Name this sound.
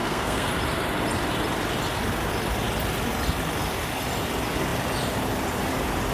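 street traffic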